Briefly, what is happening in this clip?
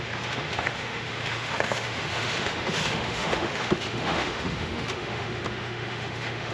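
Four-wheel-drive vehicles crawling slowly over a rocky dirt track: a low, steady engine note with tyres crunching over rock and gravel and scattered knocks throughout.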